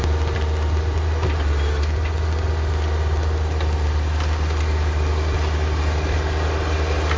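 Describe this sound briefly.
Yanmar ViO50 mini excavator's diesel engine running steadily under digging load, with a wavering hydraulic whine and a few short knocks of the bucket working the soil.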